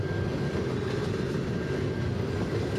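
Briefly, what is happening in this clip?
Double-stack intermodal container well cars of a freight train rolling past at speed: a steady, loud rumble of steel wheels on rail, with a thin, steady high whine running under it.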